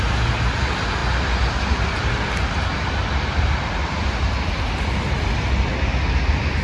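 Steady road-traffic noise from cars on a nearby street: a continuous hiss of tyres and engines with a low rumble underneath, without distinct passes or other events.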